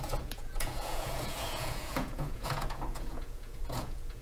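Plastic removable hard-drive caddy being slid back into a computer tower's drive bay: a scraping slide and a few sharp plastic clicks and knocks as it goes home.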